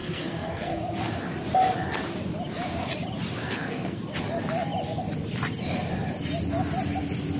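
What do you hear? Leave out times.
Outdoor rural ambience.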